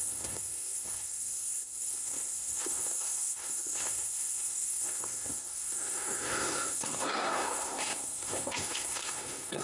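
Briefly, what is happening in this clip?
A steady, high-pitched drone of insects.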